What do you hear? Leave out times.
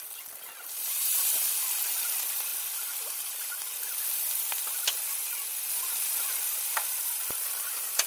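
Silkworm pupae frying in hot oil in a cast-iron pan.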